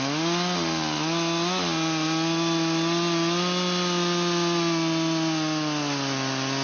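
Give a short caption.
Stihl two-stroke chainsaw running under load as it cuts through a large log.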